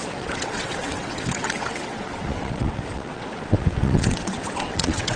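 Wind buffeting the microphone over the steady rush of a river, with gusts swelling about three and a half seconds in and a few brief splashes near the end as a hooked trout is brought to the landing net.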